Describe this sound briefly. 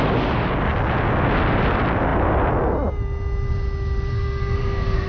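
Strong wind buffeting the microphone in loud, rumbling gusts.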